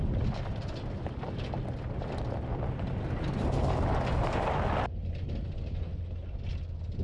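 2007 Toyota FJ Cruiser's V6 engine running as the truck drives slowly over loose gravel and dirt, with small stones ticking and crunching under the tyres. A rushing noise swells from about three seconds in and cuts off suddenly about five seconds in, while the low engine hum carries on.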